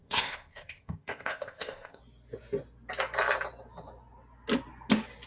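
Clear plastic blender jar and its black lid being handled: a series of separate knocks and short clatters of plastic as the lid is fitted on.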